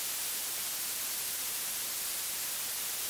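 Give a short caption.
White noise calibration test signal.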